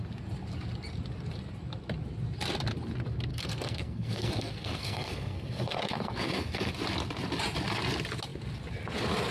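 Irregular rustling, scraping and light clicks as bones and grave debris are handled in a plastic-lined coffin, busiest about five to six seconds in and again near the end, over a steady low hum.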